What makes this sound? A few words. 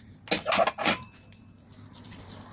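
baking paper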